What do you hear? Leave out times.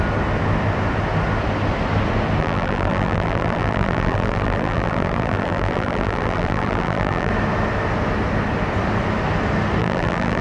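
Steady low drone of heavy engines running.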